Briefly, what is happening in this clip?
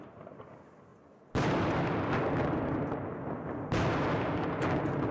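Aerial fireworks display.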